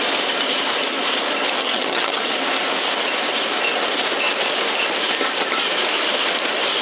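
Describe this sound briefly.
Steam-hauled passenger train running along the line, heard from an open carriage window behind LMS Black Five 4-6-0 No. 45428: a steady rush of wheels on rail and wind, with an even, repeating beat.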